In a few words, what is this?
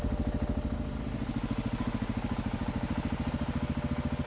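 motorcycle engine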